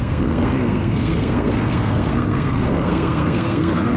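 Several dirt bike engines revving up and down at once, their pitches rising and falling over one another.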